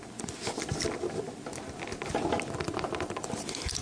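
Compression crimping tool being squeezed shut on a BNC connector on RG6 coax cable: faint creaks, rustles and small clicks from the tool and hands, with a sharper click near the end.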